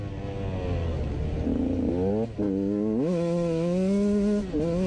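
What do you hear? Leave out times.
2016 Husqvarna TE 125's two-stroke single-cylinder engine revving hard under a rider, its pitch climbing in steps through the gears and falling away between runs, over and over.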